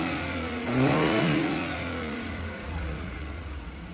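Carbureted three-cylinder Daihatsu Hijet engine in a Daihatsu Midget II being blipped on the throttle. The revs fall from one blip, rise again to a second peak about a second in, then drop away smoothly and settle back to a solid idle.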